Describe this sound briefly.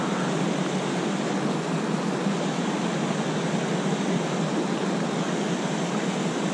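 Small waterfall pouring into a plunge pool: a steady, even rush of falling water.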